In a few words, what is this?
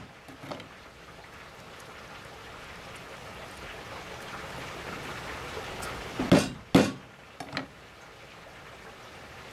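cleaver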